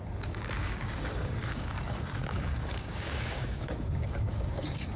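Dry dog kibble poured onto a stone pavement, a brief rattling hiss, over a low outdoor rumble, with a few sharp clicks near the end.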